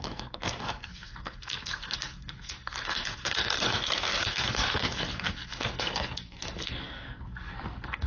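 Clear plastic bag crinkling as a stack of foil sticker sheets is handled and pressed flat, a run of crackles that grows busier partway through and thins out near the end.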